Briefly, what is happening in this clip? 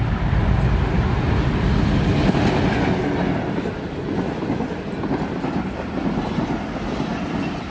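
Diesel-hauled passenger express passing at speed: the locomotive's engine first.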